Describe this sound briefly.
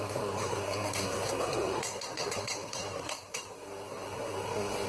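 Steady fan hum from a kitchen appliance, with bursts of scraping and sharp clicks from a handheld grater grating hard cheese over a bowl of spaghetti.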